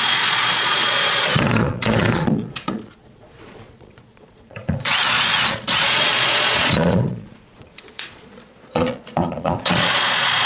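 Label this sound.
drill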